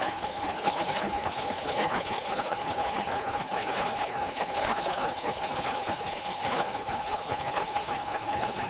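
Steady rumbling noise with one steady tone running through it, unbroken and even in level, fading in at the very start.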